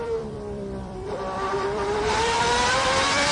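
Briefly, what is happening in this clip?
Ferrari 641's 3.5-litre V12 Formula One engine at racing speed, heard from the onboard camera.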